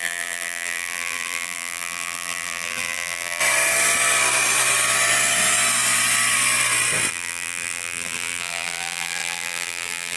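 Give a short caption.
A Lindbergh HO-scale switcher locomotive running on its track: the small electric motor whirs and the heavily reduced gear train rattles, with a whine that wavers in pitch. The gears, shafts and belts in its drive are worn.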